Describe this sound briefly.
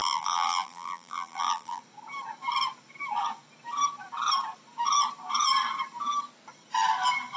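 Cranes calling: many short, loud, overlapping calls.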